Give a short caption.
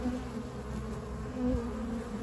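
Honeybees buzzing at a hive entrance.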